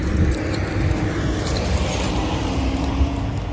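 Steady low rumble of walking outdoors on asphalt, with light metallic jingling from the dog leash's clip and harness hardware as the dog walks at heel.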